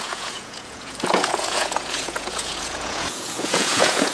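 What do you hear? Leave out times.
Wet handling of cut sunfish flesh in a plastic basin.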